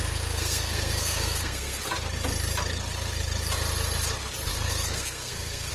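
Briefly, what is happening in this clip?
Vlčnovjan 4x4 small tractor's engine running while its rear-mounted backhoe digs soil.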